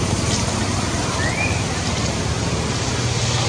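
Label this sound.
engine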